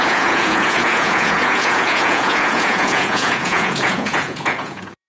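Audience applauding, a dense steady clatter of many hands clapping that cuts off abruptly near the end.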